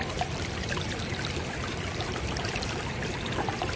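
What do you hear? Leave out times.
Shallow creek water trickling and babbling over rocks, a steady rushing.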